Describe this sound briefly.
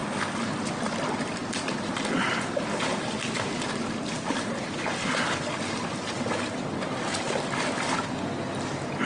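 Pool water splashing and lapping as a child swims.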